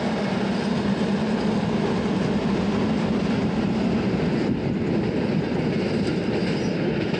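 Freight train of open-top gondola wagons rolling past, a steady loud noise of steel wheels running on the rails.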